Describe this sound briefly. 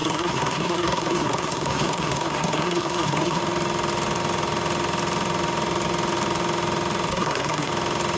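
Steady running hum of a film projector over a constant hiss, with two unchanging tones and no other events.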